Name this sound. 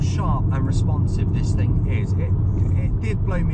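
car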